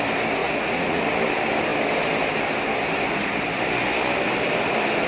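Loud, steady engine noise of vehicles riding the wall of a wooden wall-of-death drum.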